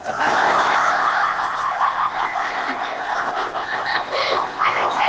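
Laughter from several voices at once, a dense overlapping chorus of giggles and chuckles starting about half a second in.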